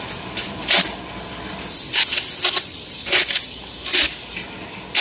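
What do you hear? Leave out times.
Kitchen faucet running into a plastic bowl as raw Cornish hens are rinsed in cold water, with repeated short splashes and a few knocks from handling.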